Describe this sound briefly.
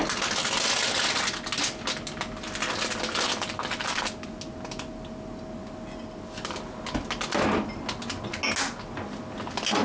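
Kitchen handling sounds at a gas stove: a steel frying pan knocking on the cast-iron grate, the gas burner clicking alight and hissing, and plastic meat packaging crinkling as it is opened.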